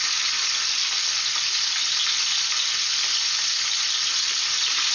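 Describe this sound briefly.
Pork roast searing in hot oil in a roasting pan: a steady, loud sizzle.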